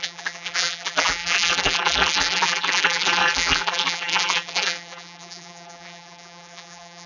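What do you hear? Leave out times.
Plastic packaging crinkled and rustled by hand as items are unwrapped.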